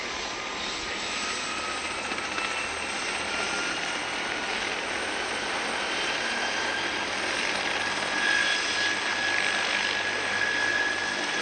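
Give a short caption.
Helicopter turbine engines running on the ground ahead of takeoff, over a broad rushing noise.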